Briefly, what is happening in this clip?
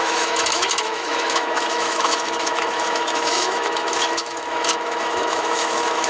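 Light, irregular clicks and rattles of steel hardware as the bandsaw's steel leg stand is handled and its bolts are fitted during assembly, over a steady hum.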